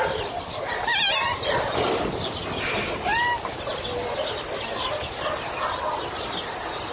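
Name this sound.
dog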